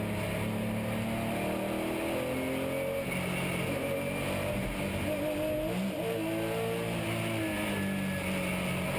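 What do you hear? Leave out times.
Porsche 996 GT3 Cup's flat-six engine heard from inside the cockpit at racing speed. Its pitch falls under braking and climbs again on acceleration, several times over.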